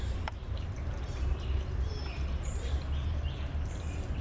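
Short, high chirps that drop in pitch, repeating about once every second and a half, over a steady low rumble; a single sharp click about half a second in.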